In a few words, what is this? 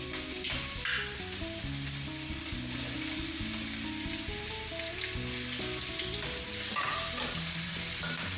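frying food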